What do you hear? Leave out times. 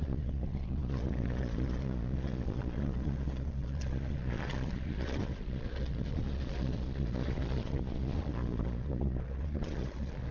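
Wind rushing over the action camera's microphone at downhill mountain-bike speed, a heavy rumble throughout, with frequent knocks and rattles from the bike over rough ground.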